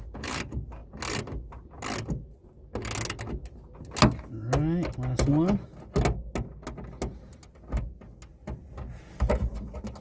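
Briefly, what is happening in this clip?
Hand ratchet clicking in short irregular runs as bolts are snugged down on a plastic speaker bracket.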